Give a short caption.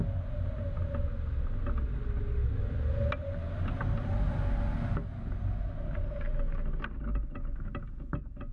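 Air rushing over a camera mounted on a hang glider's wing frame in free flight: heavy wind buffeting on the microphone with crackling rattles.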